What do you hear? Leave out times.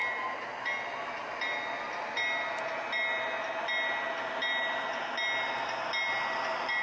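Sound system of an MTH O-scale BNSF diesel locomotive model.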